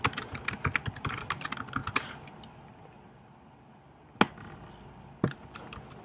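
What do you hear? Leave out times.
Typing on a computer keyboard in quick runs of keystrokes, with pauses and a few single key presses in between.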